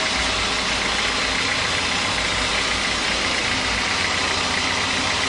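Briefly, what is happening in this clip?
Horizontal band sawmill sawing lengthwise through a log: the band blade cuts steadily through the wood over the machine's running, with a steady high whine that holds throughout.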